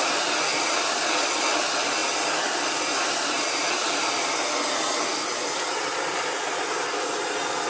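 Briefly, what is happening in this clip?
Gas blowtorch flame burning with a steady hiss, heating the bottom of an aluminium motorcycle fork leg to free a threaded part.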